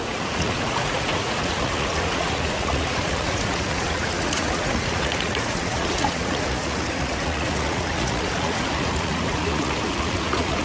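Rushing water of a fast, shallow creek flowing over and around rocks: a steady, even rush, with a few faint ticks about halfway through.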